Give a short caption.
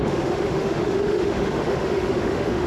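Land Rover Discovery 4 on the move: steady road, tyre and engine noise with some wind.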